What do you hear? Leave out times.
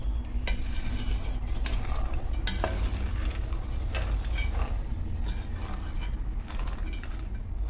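Peanuts dry-roasting in a pan, stirred with a wooden spoon: the dry nuts rattle and scrape against the pan in irregular clicks and rasps, over a steady low hum. The nuts are nearly done, and the cook takes their sound in the pan as one of the signs that they are almost ready.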